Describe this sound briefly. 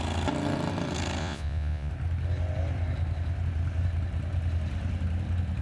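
Several quad ATV engines running and revving as the ATVs drive by, their pitch rising and falling as they pass.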